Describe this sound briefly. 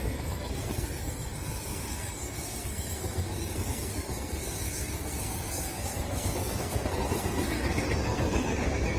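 Freight train cars (covered hoppers and open hoppers) rolling past, their steel wheels running on the rails with a steady, loud rumble.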